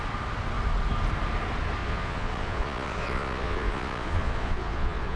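Airbus A321neo's CFM LEAP-1A turbofans running at idle as the airliner taxis and turns onto the runway, a steady jet hum under a low rumble of wind on the microphone.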